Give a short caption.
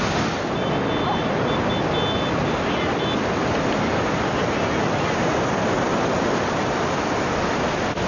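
Ocean surf breaking and washing up a sandy beach: a steady rush of waves, with wind on the microphone.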